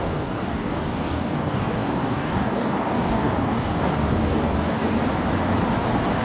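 Road traffic noise: a steady rush of passing vehicles that grows slowly louder.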